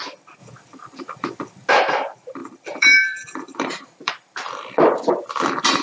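Short scratchy rubbing strokes of a fine-grit polishing stone on the lacquered seams of a porcelain plate, with a brief ringing clink about two and a half seconds in. Near the end, a tissue rubs over the plate.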